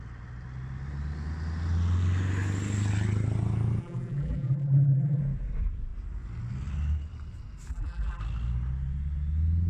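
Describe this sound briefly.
Scania 143M's V8 diesel pulling hard, its deep note climbing in pitch.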